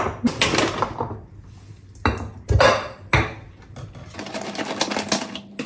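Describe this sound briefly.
Hard dog treat sticks set and dropped into glass jars, making scattered taps and clinks on the glass.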